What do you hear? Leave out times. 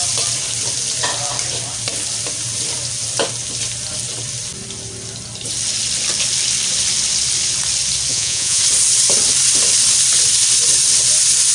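Garlic, onion and sliced vegetables sizzling in hot oil in a wok while a metal spatula stirs and scrapes against the pan.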